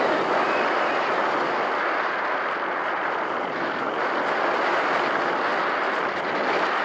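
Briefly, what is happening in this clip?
Airflow noise rushing over the onboard camera of an EasyGlider Pro RC glider in flight.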